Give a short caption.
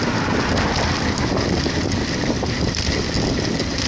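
Bicycle riding along a road: wind buffeting the bike-mounted camera's microphone over a steady low rumble of tyres on pavement, with scattered small rattles and clicks from the bike.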